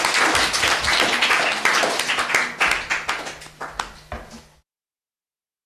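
A small group of people applauding, the clapping thinning out and dying away; the sound then cuts to dead silence about four and a half seconds in.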